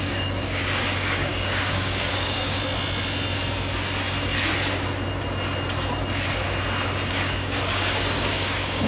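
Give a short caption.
Large knife sawing and scraping through the flesh and bone at the head of a giant bluefin tuna, with a steady low hum underneath.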